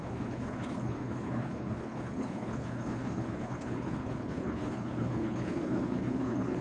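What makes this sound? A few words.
engine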